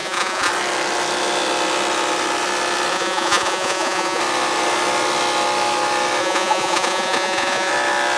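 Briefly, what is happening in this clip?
Jointer running as a wooden chair part is pushed across its cutterhead: a steady motor tone with a constant cutting hiss.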